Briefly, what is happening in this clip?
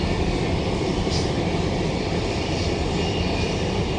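Steady interior running noise of a Queensland Rail NGR electric multiple unit travelling at speed, with a few faint clicks.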